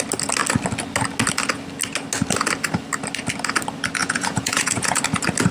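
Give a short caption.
Typing on a computer keyboard.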